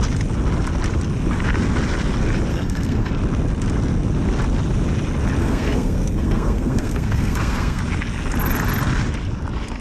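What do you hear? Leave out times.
Wind buffeting the microphone and mountain bike tyres rolling fast over a packed-dirt trail, with frequent rattles and knocks from the bike over bumps.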